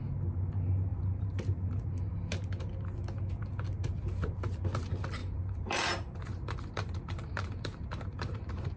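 Small clicks and rattles of a cordless drill's keyless chuck and an Allen key being twisted and handled to unscrew the chuck, with a louder metal clatter about five and a half seconds in as the Allen key is dropped on the wooden bench.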